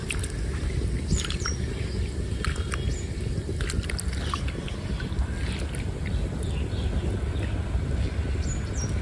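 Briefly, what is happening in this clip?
Rice and lentils being swished and rubbed by hand in water in a small clay bowl: soft sloshing with small scattered clicks, over a steady low outdoor rumble and a few faint high chirps.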